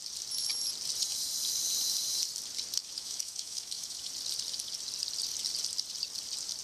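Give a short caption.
Underwater sound.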